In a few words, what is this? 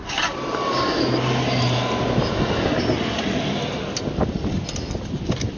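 car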